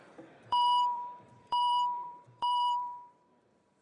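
Three strikes of the presiding officer's gavel about a second apart, each ringing out as a clear tone that dies away over about half a second.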